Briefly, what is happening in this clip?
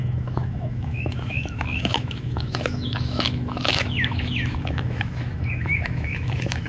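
An Alaskan malamute crunching a raw chicken foot, its bones cracking in sharp, irregular snaps. Birds chirp now and then, over a steady low hum.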